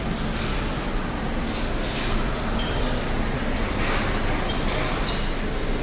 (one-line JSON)
{"title": "lisbon, airport - soundwalk", "date": "2010-07-04 13:20:00", "description": "soundwalk through different parts and levels of lisbon airport. walks starts at the entrance 1st floor and ends in parking area.\nbinaural, use headphones.", "latitude": "38.77", "longitude": "-9.13", "altitude": "104", "timezone": "Europe/Lisbon"}